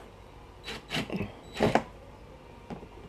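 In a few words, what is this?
cordless drill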